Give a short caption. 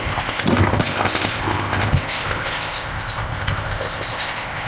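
Chairlift running.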